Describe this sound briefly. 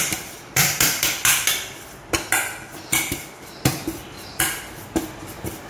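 Flour-dusted aluminium cake pans tapped and knocked repeatedly as the flour coating is shaken around and the excess knocked out.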